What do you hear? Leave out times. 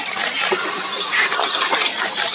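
Small wild birds calling in the open, many short sharp chirps and clicks overlapping, some in quick rattling series.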